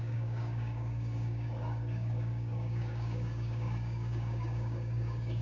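A steady low hum that holds an even pitch and level throughout, with no other distinct sound.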